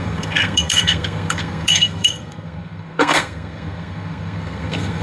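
Metal spoon clinking against a glass bowl and a metal cooking pot while paste is scraped out onto raw mutton chops: a quick run of sharp clinks in the first two seconds or so, then one short scrape about three seconds in.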